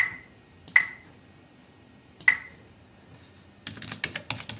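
Three single computer-mouse clicks spaced a second or more apart, then, about four seconds in, a quick run of clicking keys on a computer keyboard.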